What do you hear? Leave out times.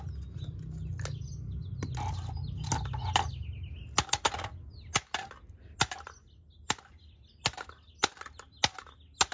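A claw hammer repeatedly striking the plastic housing of an X10 wireless camera kit's receiver on concrete.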